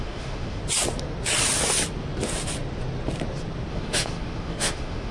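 Writing on paper by hand: faint, separate scratching strokes, the longest and loudest one about one and a half seconds in.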